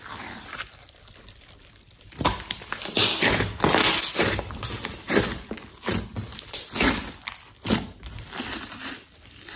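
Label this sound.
slime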